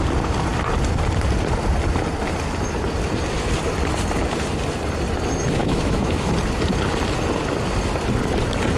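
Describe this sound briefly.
Mountain bike descending a dirt forest singletrack: tyres rolling over dirt and dry leaves, with frequent knocks and rattles from the bike over bumps, and wind rumbling on the microphone.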